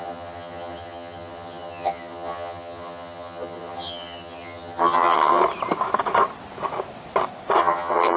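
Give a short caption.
Crunching footsteps on a forest trail, irregular.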